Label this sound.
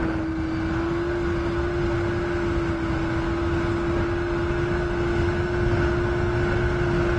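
snowmobile engine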